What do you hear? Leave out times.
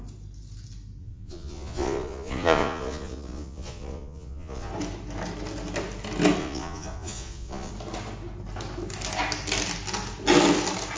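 Hands handling plastic tubing, push-in connectors and a clear plastic buffer tank against a portable air sampler's case: irregular clicks, knocks and rustles.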